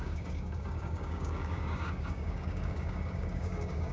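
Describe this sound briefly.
Diesel locomotive running steadily during switching, with faint clicking of wheels and cars.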